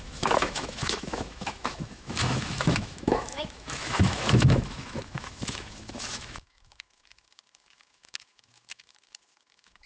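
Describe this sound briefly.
Split firewood knocking and thunking as pieces are pulled from a log pile and handled, with footsteps.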